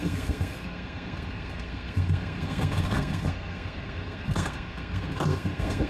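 Cardboard box being handled and opened by hand: scattered knocks, taps and scrapes of cardboard, the loudest two about four and a half and five and a half seconds in.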